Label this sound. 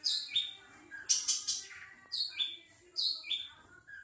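long-tailed shrike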